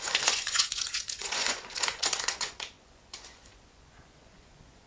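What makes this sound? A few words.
snack bag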